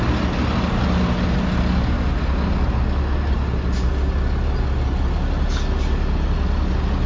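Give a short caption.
Heavy vehicle engine running close by on a city street.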